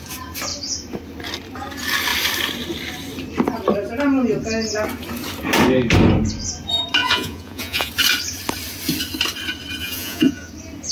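Scattered clinks and knocks of a thin metal rod prodding among shoes, plastic and other clutter under a concrete platform, with one louder knock about five seconds in. Faint voices in the background.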